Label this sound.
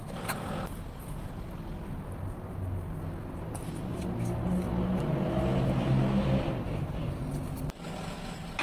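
drill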